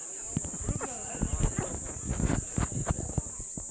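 Steady high-pitched insect buzz, with scattered soft knocks and clicks and faint murmurs close to a handheld microphone during a pause in speech.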